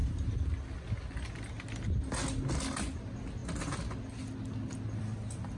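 Amazon parrots pecking and crunching food in a coconut-shell bowl, giving sharp beak clicks and crackles. The clicks bunch together about one and a half to two and a half seconds in, over a steady low hum.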